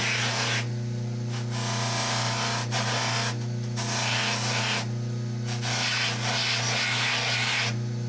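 A Baldor bench motor runs with a steady hum, driving a polishing wheel. The plastic spacer of a rubber shotgun recoil pad is pressed lightly against the wheel in about five passes, each a second or so of rubbing hiss with short breaks between them.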